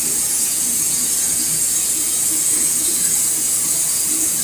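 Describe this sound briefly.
Kitchen faucet running steadily, an even hiss of water.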